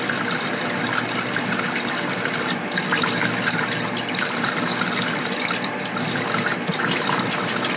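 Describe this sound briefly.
Kitchen tap running steadily into a steel sink as food is rinsed by hand in a metal colander.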